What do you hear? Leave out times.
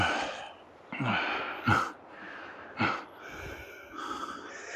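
A person breathing hard.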